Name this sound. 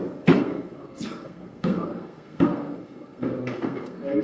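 gym equipment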